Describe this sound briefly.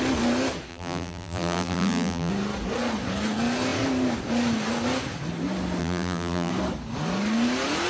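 V8 engine of a tube-chassis rock bouncer buggy revving hard and repeatedly under load, its pitch rising and falling again and again.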